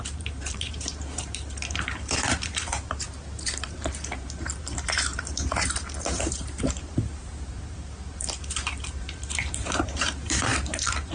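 A Shiba Inu chewing food, a faint run of irregular crunches and clicks. The loudest crunches come about two seconds in and again near the end.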